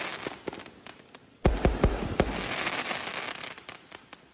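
0.8-inch, 368-shot fireworks cake firing: a crackle fading out, then nearly two seconds in a loud bang with a second one a moment later, followed by a long run of crackling pops that dies away near the end.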